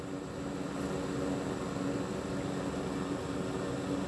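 A steady low mechanical hum with a faint drone and even noise, like a fan or motor running, without starts or stops.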